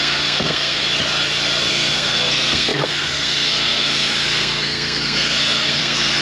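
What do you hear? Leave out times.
Cordless drill with a scrub brush attachment whirring as it agitates shampoo into car carpet and cloth seat upholstery.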